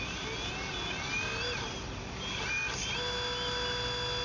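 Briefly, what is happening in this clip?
Hydraulic pump of a scale RC excavator whining as the boom and bucket are worked through sand, its pitch rising and falling with each movement over a low steady hum.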